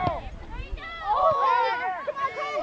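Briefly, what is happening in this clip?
Voices calling and shouting across a soccer field, in several loud bursts with short pauses between.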